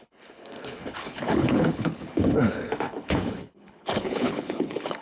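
Handling noises in a small room: rustling and knocks, then an interior door being moved about four seconds in.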